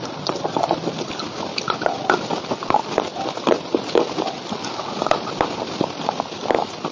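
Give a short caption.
Dry clay chunks being bitten and chewed close to the microphone: a dense, irregular run of sharp crunches and crackles.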